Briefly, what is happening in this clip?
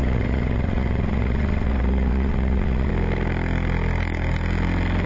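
A small aircraft's engine and propeller running with a steady, low-pitched drone that holds an even note and does not rev up or down, over a wash of rushing air.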